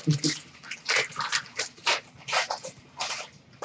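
Trading cards being handled: a string of short, irregular rustles and taps as cards are flipped and shuffled by hand.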